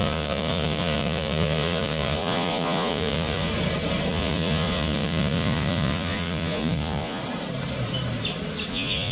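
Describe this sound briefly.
Small birds chirping in repeated short, high, falling notes through the whole stretch.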